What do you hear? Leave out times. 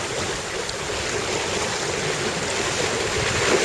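Wind buffeting the microphone over the rush and slap of choppy water around a sailboat under way.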